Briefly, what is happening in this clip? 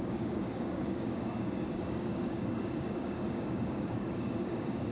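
Airbus A330 jet engines and rushing airflow heard inside the cabin on approach: a steady deep roar.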